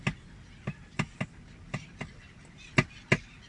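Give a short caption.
A large flock of gulls calling.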